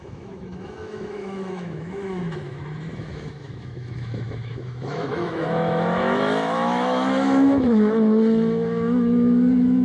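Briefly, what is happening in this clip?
Rally car engine under hard acceleration.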